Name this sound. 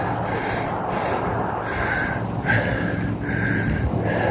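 breathing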